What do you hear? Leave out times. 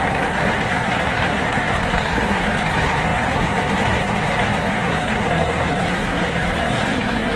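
Portable bandsaw sawmill's gas engine running steadily.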